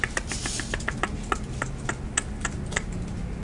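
Strands of a sapphire bead necklace clicking against each other as they are handled: a string of light, irregular clicks.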